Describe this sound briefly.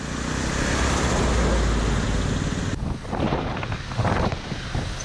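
Road traffic.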